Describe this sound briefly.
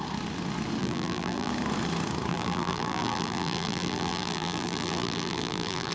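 Engines of a pack of racing karts in the 13 hp class running on the circuit, heard from trackside as a dense, steady drone.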